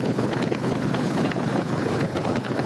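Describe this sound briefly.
Motorcycle engines running steadily at road speed under a heavy rush of wind on the microphone.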